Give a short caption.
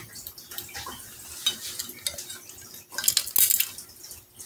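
Intermittent clinks, rattles and rustles of ceiling fan parts and hardware being handled during installation.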